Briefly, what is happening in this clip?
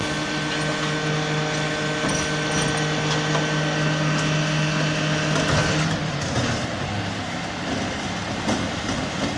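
Garbage truck running with a steady drone.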